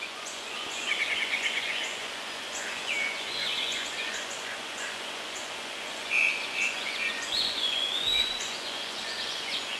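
Woodland ambience: several birds chirping and trilling over a steady background hiss, with a quick rattling trill about half a second in and a drawn-out whistled note near the end.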